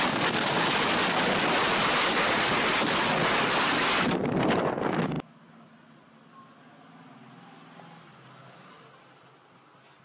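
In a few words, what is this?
motorcycle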